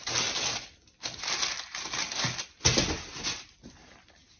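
Wrapping tissue paper crinkling and rustling in irregular bursts as it is pulled back inside a cardboard gift box, with the sharpest crackle about three seconds in. It quietens near the end.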